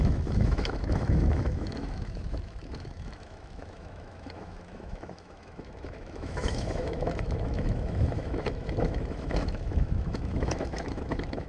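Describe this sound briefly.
Lapierre downhill mountain bike riding fast down a dirt trail, heard from a GoPro on the rider: tyres rumbling over the ground with frequent rattles and knocks from the bike.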